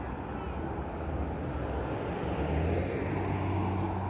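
Road traffic: a passing car's tyre and engine noise, swelling to its loudest about three seconds in.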